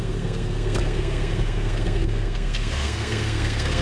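Kubota RTV-X1100C's three-cylinder diesel engine running at low speed as the utility vehicle creeps forward. Its note changes about a second in and again near three seconds in, with a single sharp knock about a second in.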